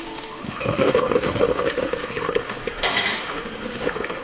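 Boiling water and cooked ramen noodles poured from a pot into a stainless steel colander in a sink, the water splashing and draining through. The pour is heaviest from about a second in and lasts around two seconds.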